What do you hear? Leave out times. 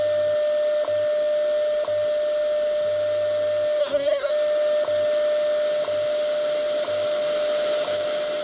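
WWV time signal on 25 MHz shortwave, received on an XHDATA D-109 portable radio's speaker.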